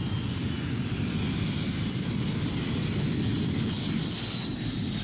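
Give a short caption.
Four-engine Boeing 707 jet airliner landing and passing close.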